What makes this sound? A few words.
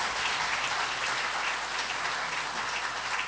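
applause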